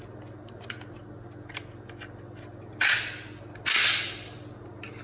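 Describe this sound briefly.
Glock 43X slide being fitted back onto its polymer frame: faint small clicks as it rides onto the rails.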